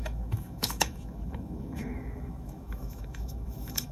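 Trading cards being handled in the hands, slid and flicked against one another, giving a few faint sharp clicks, the loudest about a second in.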